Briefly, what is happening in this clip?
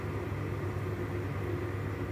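Steady low mechanical hum with a rushing hiss from a running kitchen appliance beneath a pot of soup that is heating but not yet boiling.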